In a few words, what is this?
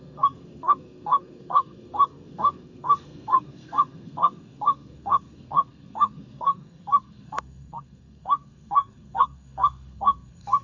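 waterhen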